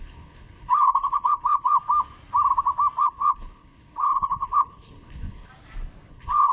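A bird calling in four bursts of quick, repeated ringing notes, about five notes a second, with pauses between the bursts.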